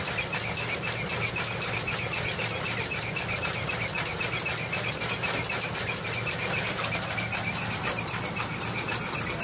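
Vintage belt-driven peanut thresher running, a steady, rapid, even mechanical clatter.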